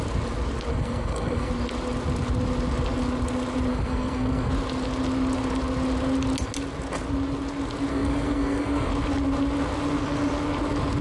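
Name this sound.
e-bike motor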